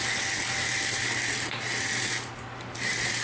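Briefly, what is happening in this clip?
Remote-control toy cockroach's small motor buzzing and rattling as it scuttles over the tile floor.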